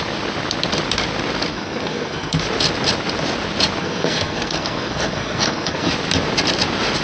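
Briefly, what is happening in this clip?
A cutter's blade cutting small holes in milk-carton card: faint, irregular clicks and scratches, a few sharper snicks among them.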